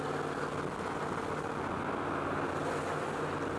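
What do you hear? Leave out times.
Steady road and wind noise, with a constant engine drone underneath, heard from inside a vehicle cruising at freeway speed.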